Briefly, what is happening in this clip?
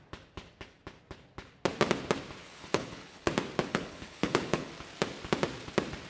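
Fireworks display.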